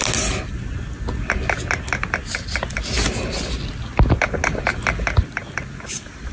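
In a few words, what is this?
plastic packet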